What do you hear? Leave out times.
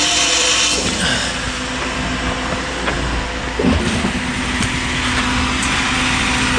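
An engine running steadily.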